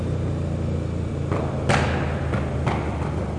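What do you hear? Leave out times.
Suzuki SV1000S's 90-degree V-twin running through stubby stainless Dominator exhausts while ridden through a road tunnel.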